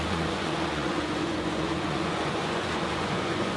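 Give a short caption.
Fishing boat's engine running steadily at trolling speed, a constant drone, over the rush of the churning wake behind the stern.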